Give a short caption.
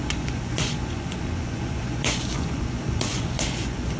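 A sheet of paper crackling and ticking under a cat as it shifts and settles on it: scattered sharp clicks at an irregular pace.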